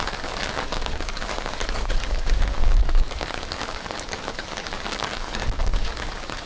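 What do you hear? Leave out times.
Light rain falling on garden plants and wet stone paving.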